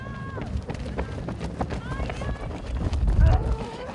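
Footsteps of a group of runners jogging on a rubber running track, many quick footfalls, with a voice briefly at the start and a louder low rumble a little past three seconds in.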